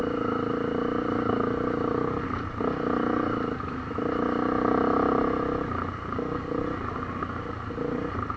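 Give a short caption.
Honda CRF250L dual-sport motorcycle's 250 cc single-cylinder four-stroke engine running as the bike is ridden.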